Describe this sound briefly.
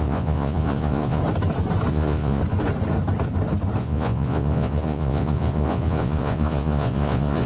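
Jaw rock crusher running: a steady, loud, low mechanical rumble.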